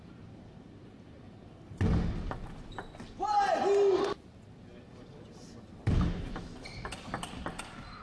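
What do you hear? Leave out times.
Table tennis ball clicking rapidly off bats and table in three fast rallies, each a quick run of sharp ticks.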